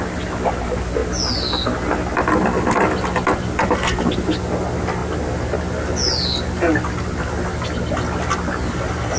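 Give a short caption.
Small sailboat's rigging being handled.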